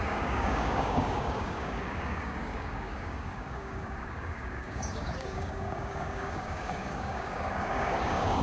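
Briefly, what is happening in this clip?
Outdoor road-traffic noise.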